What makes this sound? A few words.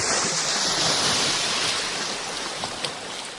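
sound effect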